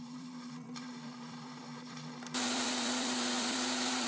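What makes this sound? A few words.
tool post grinder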